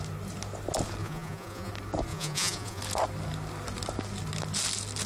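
Clear plastic packaging crinkling and jacket fabric rustling as the jacket is handled, in scattered short rustles and clicks over a steady low hum.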